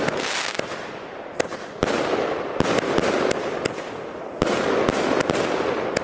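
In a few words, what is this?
firework battery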